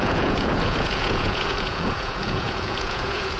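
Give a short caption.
Wind buffeting the camera microphone on a mountain bike descending fast, with a heavy low rumble of the tyres on the dirt and gravel road and many scattered rattles and clicks from the bike over the rough surface.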